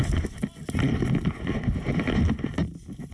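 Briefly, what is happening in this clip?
Dirt bike engine running under load on a single-track trail, the note rising and falling with the throttle, with wind noise on the microphone. The audio is played back at double speed.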